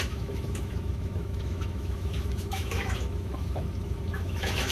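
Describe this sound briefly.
Water splashing in a boat's live fish well as a live fish is put in.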